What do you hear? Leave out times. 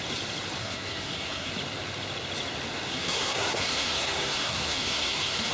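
Outdoor ambience at a reedy pond bank.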